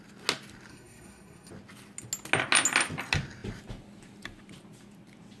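Metal parts of a small pin-tumbler lock cylinder clinking as it is taken apart with a shim and a plug follower: a single click about half a second in, then a burst of light metallic clinks and rattles between about two and three and a half seconds in.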